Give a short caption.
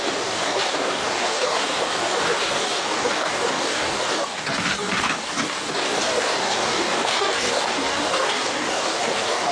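Rushing river water running over rocks, a steady noise.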